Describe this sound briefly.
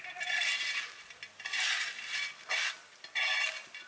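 Steamed small fish being mixed and mashed by hand with spices in a clay bowl.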